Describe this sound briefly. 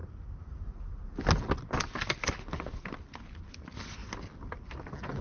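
Paper brochures and a bag being handled.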